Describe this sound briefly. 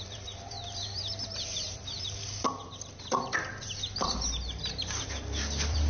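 Young chicks peeping continuously in rapid, high-pitched, falling cheeps.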